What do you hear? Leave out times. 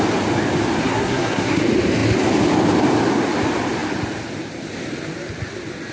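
Small waves breaking and washing up on a sandy beach.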